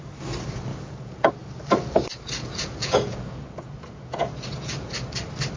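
Phillips screwdriver backing screws out of a rack server's metal air-baffle cage: faint rubbing and scraping with a few sharp clicks, the loudest about a second and a half and two seconds in.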